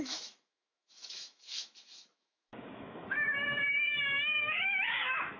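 Domestic cat giving one long, drawn-out meow that rises in pitch at its end. It is preceded by two short noisy bursts.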